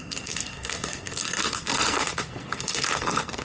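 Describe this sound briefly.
A foil wrapper of a 2020 Topps Chrome trading-card pack being torn open, its wrapper crinkling and crackling as it is pulled apart.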